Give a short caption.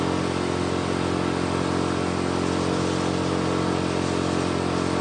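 Pressure washer's engine running steadily under the hiss of water spraying from the wand.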